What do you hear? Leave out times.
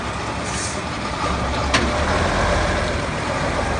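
Tatra 815's air-cooled V12 twin-turbo diesel pulling a heavy lowboy trailer at low speed, the engine running with a deep rumble and turbo whistle.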